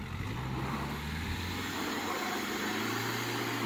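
Duster SUV's engine revving under load as it tries to climb a steep muddy bank, its pitch swelling and dipping, with a rushing noise of spinning tyres in mud that stops abruptly near the end.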